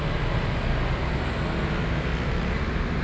Zhongzheng Rd., Hualien City - Traffic Sound
Standing on the roadside, Traffic Sound
Binaural recordings